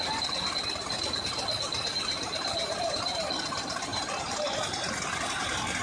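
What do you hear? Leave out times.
Construction machinery engine running steadily.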